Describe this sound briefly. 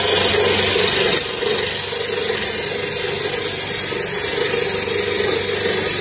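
Wood chisel cutting a spinning spruce blank on a homemade lathe driven by a washing machine motor: a continuous scraping rasp over the motor's steady hum.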